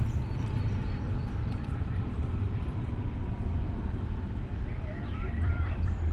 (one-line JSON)
{"title": "S-Bahn Priesterweg, Berlin - outside station ambience", "date": "2019-04-20 18:20:00", "description": "S-Bahn station Pristerweg looks like from some decades ago. On a warm spring early evening, some people gathering in a Biergarten pub, many cyclists passing by, some trains above.\n(Sony PCM D50, Primo EM172)", "latitude": "52.46", "longitude": "13.36", "altitude": "46", "timezone": "Europe/Berlin"}